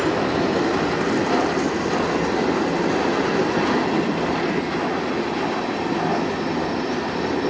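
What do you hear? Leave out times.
Freight train's tank cars and covered hoppers rolling past close by: a steady rumble of steel wheels on rail, with a few faint clicks over the joints.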